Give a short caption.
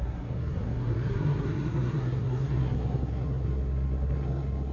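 Kenworth W900 tractor's Cummins ISX diesel engine running on the road, a steady low drone whose pitch shifts in steps with load and gear.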